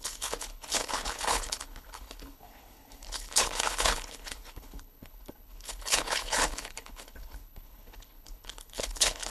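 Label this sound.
card pack wrapper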